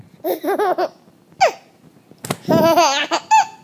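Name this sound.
baby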